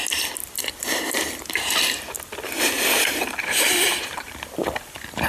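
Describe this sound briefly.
A person slurping up and chewing a mouthful of instant ramen noodles, with many short wet clicks and sucking sounds.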